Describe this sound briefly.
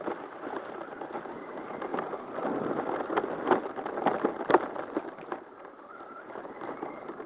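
Onboard sound of an electric RC monster truck driving over bumpy grass and dirt: a steady rushing hiss with irregular rattles and knocks from the chassis and suspension jolting over the rough ground, heavier in a few stretches.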